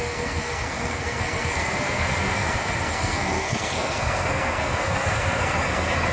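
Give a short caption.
Engine of a sand-pumping boat running steadily, a low continuous drone.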